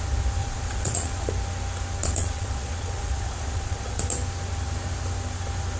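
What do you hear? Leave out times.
Computer clicks as terminal tabs are switched.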